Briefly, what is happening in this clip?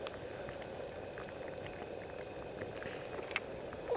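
Noodles being lifted with metal tongs from a pot over a wood fire into a bowl. Mostly faint.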